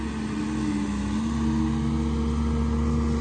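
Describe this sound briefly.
Cat 310 excavator's diesel engine and hydraulics running as the machine works, a steady hum whose pitch wavers slightly and which grows gradually louder.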